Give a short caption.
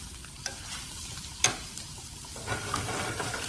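Rockfish fillet sizzling skin side down in hot oil in a pan on medium heat. A few sharp clicks sound over the sizzle.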